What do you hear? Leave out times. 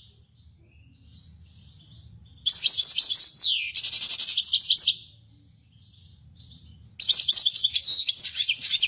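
Caged European goldfinch singing.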